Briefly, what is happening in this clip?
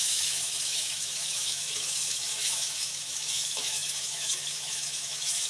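Chicken keema frying in a nonstick kadai while a spatula stirs it: a steady sizzling hiss with a few faint spatula clicks, and a low steady hum underneath. This is the bhuna stage, the keema being fried until its moisture cooks off.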